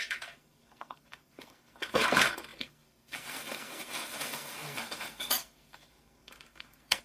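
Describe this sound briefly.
Electric fan being dismantled by hand: scattered clicks, knocks and clinks of fan parts and screws being handled.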